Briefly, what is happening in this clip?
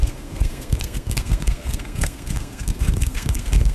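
Hands rubbing together and swishing close to a microphone in quick, uneven strokes.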